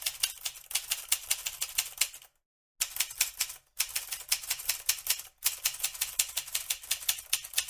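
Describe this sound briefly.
Typewriter keys struck in fast runs of clacks, broken by short pauses.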